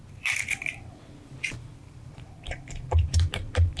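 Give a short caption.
Plastic cling film crinkling and rustling as it is smoothed over a tray of shaped dough.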